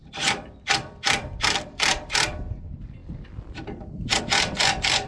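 Cordless impact driver tightening a bolt in short trigger bursts, hammering away: about six quick bursts, a pause, then about five more.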